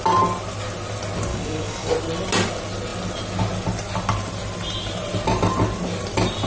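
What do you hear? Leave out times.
A spoon clicking, tapping and scraping against a plate and the rim of an aluminium pressure cooker as a sticky coconut-jaggery filling is dropped onto dosa batter. The knocks are irregular.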